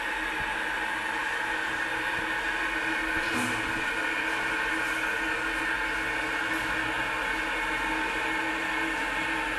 Sound effects > Objects / House appliances
Roca toilet flush filling and vibrating at the end 2
Roca flush filling (recorded 2025)